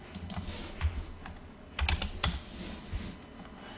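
A few keystrokes on a computer keyboard: separate short clicks spread over a few seconds, the loudest cluster about two seconds in.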